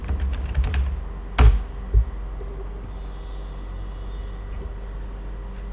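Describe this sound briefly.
Typing on a computer keyboard.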